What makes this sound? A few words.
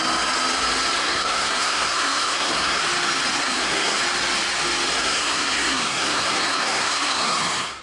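power tool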